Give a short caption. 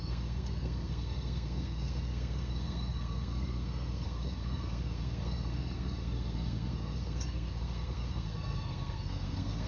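Turbocharged LS V8 of a Diamond T rat rod truck, heard inside the cab with no window glass.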